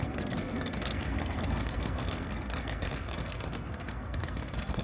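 Ground fountain firework spraying sparks: a steady hiss with dense, rapid crackling.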